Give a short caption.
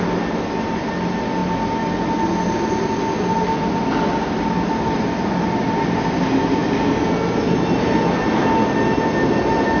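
SMRT C151 metro train at an underground platform.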